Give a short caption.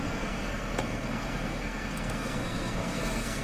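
Tractor engine running steadily under load, pulling a mounted reversible plough through the soil, with a few sharp clicks or knocks.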